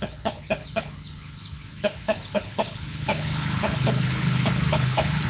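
Fighting cocks in wire cages clucking, with a run of short sharp taps. A low steady hum comes in about three seconds in.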